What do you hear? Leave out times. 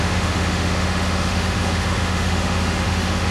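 Husqvarna YTH22V46 riding mower's V-twin engine running steadily at a low, even speed.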